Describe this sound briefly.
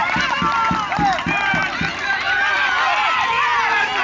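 Several young women shouting and cheering excitedly over one another in celebration, high-pitched whoops and cries.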